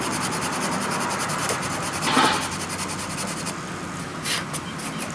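Sandpaper rubbed by hand over the cracked plastic hood of a John Deere GX345 lawn tractor, scuffing the surface before a repair. Quick back-and-forth rasping strokes stop about three seconds in.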